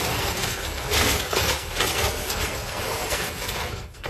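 Plastic bag rustling and soft handling noises as skeins of yarn are pulled out and set on shelves, loudest about a second in, over a low steady hum.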